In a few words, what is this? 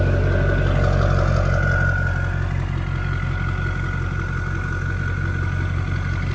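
pressure washer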